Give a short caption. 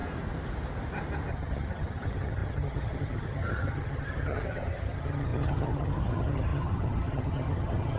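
A crow cawing a few times over open-air background noise.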